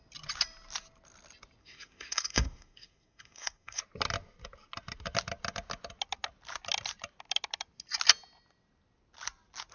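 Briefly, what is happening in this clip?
Vintage film camera mechanisms being worked: runs of sharp mechanical clicks and clacks from shutters and film-advance winding, in bursts with short pauses.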